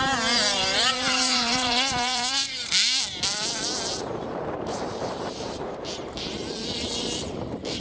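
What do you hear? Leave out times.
Small two-stroke engines of large-scale petrol RC buggies revving hard and backing off as they race on dirt, their pitch climbing and falling over and over, with two engines heard at once at times.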